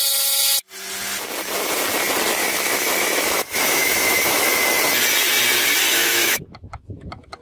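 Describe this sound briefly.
Power grinder grinding the edge of a steel axe blade, in several separate stretches.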